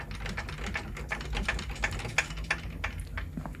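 Light, irregular clicking and clunking from a hot rod's loose front axle and radius-arm linkage being wiggled by hand. It is the sound of play in the front end, where the axle shifts back and forth: the looseness behind its death wobble.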